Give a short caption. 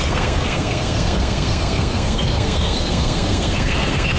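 Outdoor ambience.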